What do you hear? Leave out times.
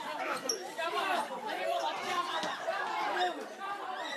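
Chatter of a crowd of students, many young voices talking and calling out over one another at once.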